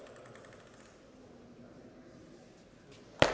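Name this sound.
table tennis ball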